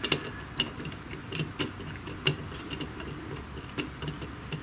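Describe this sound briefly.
Small precision screwdriver turning a screw in a terminal block to clamp a wire.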